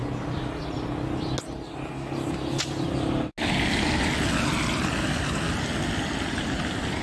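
Wet-street ambience: a steady low vehicle engine hum with two sharp clicks, then, after a brief dropout, a louder even hiss of road noise on wet asphalt.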